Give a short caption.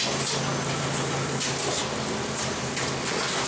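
Sparring scuffle: a scatter of short slaps and scuffs from feet shuffling on paving and boxing-gloved punches landing, over a steady low hum.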